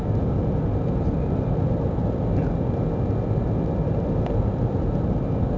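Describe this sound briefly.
Steady cabin roar of an Airbus A320 in the climb, heard from a window seat near the engine: jet engine and rushing airflow, with a faint steady hum underneath.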